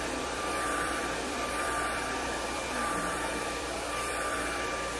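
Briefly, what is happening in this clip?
Handheld hair dryer running steadily: a rush of air with a steady high whine from its motor.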